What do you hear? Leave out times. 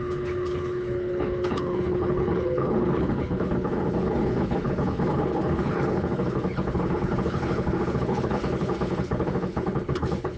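Kintetsu 1201 series electric train running.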